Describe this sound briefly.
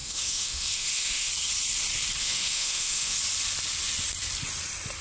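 Beef steak with butter and garlic sizzling in a cast-iron grill pan over a wood fire.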